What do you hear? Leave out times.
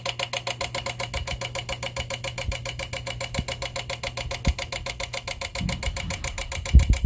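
A failed Lutron HomeWorks Illumination dimmer module in a lighting dimmer panel making a rapid, even chattering buzz. The technicians presume its air-gap relay is going nuts.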